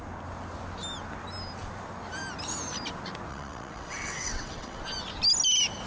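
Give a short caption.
Wind blowing over perforated horticultural fleece laid on a field, a steady rustling hiss as the cloth ripples.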